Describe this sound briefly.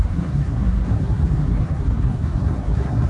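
2010 BMW 3 Series at track speed heard from inside the cabin: a steady engine drone whose pitch shifts a little, over a loud low rumble of road and wind noise.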